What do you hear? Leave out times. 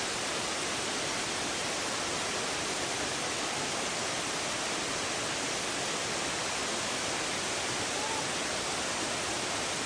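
Small waterfalls cascading over rocks into a pool: a steady, unbroken rush of falling water.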